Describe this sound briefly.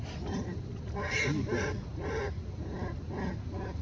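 Macaques calling.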